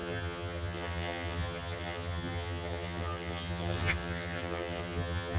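River water running over a shallow, rippled riffle, a steady rushing, with an uneven low rumble of wind on the microphone and a sharp click about four seconds in.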